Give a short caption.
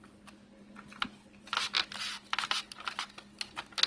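Thin plastic food packaging crinkling and rustling in short bursts as it is handled.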